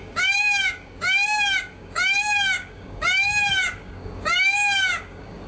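Male Indian peafowl (peacock) giving his loud mating call: six calls in a row, about one a second, each rising and then falling in pitch.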